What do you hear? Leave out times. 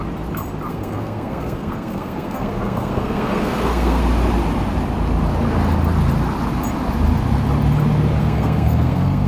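A French Bulldog breathing noisily as it walks on a leash.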